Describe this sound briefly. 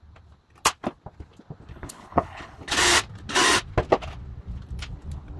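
A pneumatic brad nailer firing a series of sharp shots into wood.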